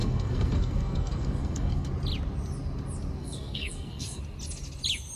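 Low rumble of a car driving along a road, fading away through the first half, then birds chirping: a series of short calls that each sweep quickly down in pitch, starting about two seconds in.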